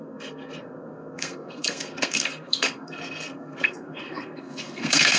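Plastic Lego Technic parts clicking and rattling as the model is handled and its mechanisms moved: a few scattered clicks, then a quick, louder burst of clatter near the end.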